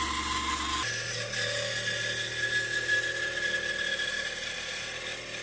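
Bench bandsaw running and ripping a wooden board into a strip: a steady motor whine over the even noise of the blade cutting.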